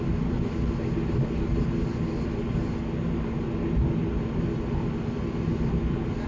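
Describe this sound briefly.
ATR 42 turboprop engine and propeller running as the aircraft taxis after landing, heard inside the cabin: a steady drone with a constant low hum.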